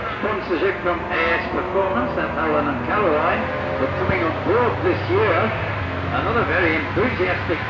Jacksons Ln, Scarborough, UK - barry sheene classic 2009 ... practice ...
barry sheene classic 2009 ... practice ... one point stereo mic to minidisk ...
23 May 2009